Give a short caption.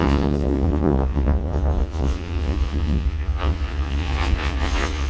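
Wind buffeting a helmet-mounted action camera's microphone as a Mondraker mountain bike rides downhill on a dry dirt trail, with tyre noise and the bike rattling and knocking over bumps.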